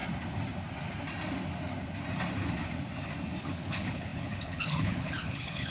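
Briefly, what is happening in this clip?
Short Oil Creek & Titusville freight train of covered grain hoppers and its diesel locomotive rolling past, a steady rumble of steel wheels on rail with scattered clicks.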